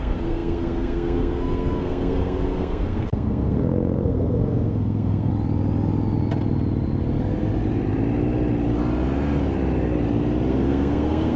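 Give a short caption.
Triumph Tiger Explorer 1200's three-cylinder engine running under way, with steady wind rush over the microphone; the engine pitch rises and falls with throttle and gear changes.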